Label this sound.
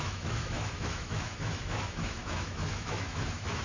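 steam locomotive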